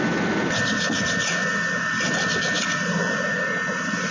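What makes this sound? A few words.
sandpaper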